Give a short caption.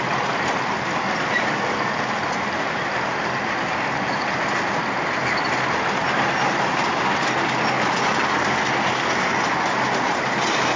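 Ride-on miniature train running along its track, heard from one of its riding cars.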